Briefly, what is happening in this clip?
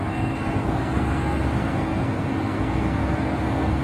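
Diesel engines of heavy earthmoving machinery, a backhoe loader among them, running steadily.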